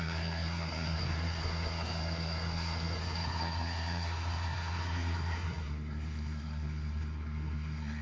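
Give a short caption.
Massey Ferguson 8470 Dyna-VT tractor's 8.4-litre SISU six-cylinder diesel running steadily under load while pulling a wide tine cultivator through stubble, a loud, even low drone.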